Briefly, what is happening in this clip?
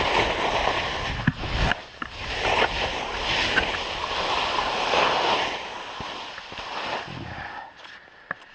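Skis sliding and scraping down a snow slope, a rushing hiss that swells and fades with the turns, mixed with wind on the microphone and a few sharp clacks.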